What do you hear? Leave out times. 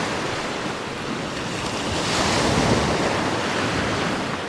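Gentle sea waves washing onto the shore.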